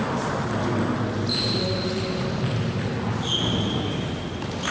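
Table tennis ball knocking against the table and bats, a handful of sharp clicks roughly a second apart, each followed by a high ring. A low murmur of the sports hall lies beneath.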